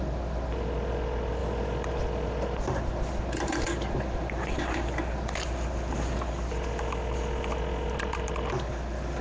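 Telephone ringback tone heard over the line: two steady rings of about two seconds each, some six seconds apart, meaning the outgoing call is ringing and not yet answered. A steady hum runs underneath, with scattered clicks and a thump near the end.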